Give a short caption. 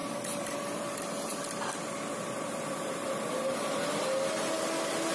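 Cooling fans of an ASIC cryptocurrency miner running with a steady whir that grows gradually louder.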